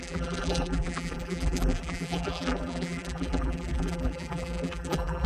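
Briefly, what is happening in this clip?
Cube Stereo 170 enduro mountain bike riding down a rough dirt singletrack: tyres rumbling over dirt, rocks and roots, with frequent knocks and rattles from the bike over the bumps and a steady rush of wind on the microphone.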